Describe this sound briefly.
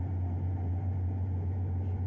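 Heavy diesel dump truck engines running, a steady low rumble with no breaks.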